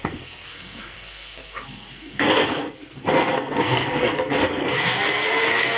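Electric blender grinding cut tomatoes into a paste: after a couple of light clicks, the motor starts about two seconds in, stops briefly, then starts again and runs steadily.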